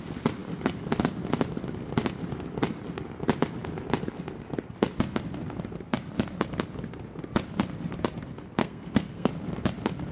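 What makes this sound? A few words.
fireworks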